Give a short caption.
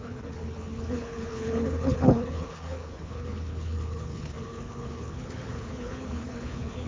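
Honeybee swarm buzzing in a steady, wavering hum.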